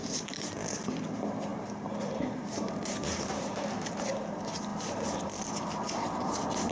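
PTFE thread-seal tape being pulled off its roll and wound around the threads of a radiator valve tail: faint rustling with many small irregular crackles and clicks.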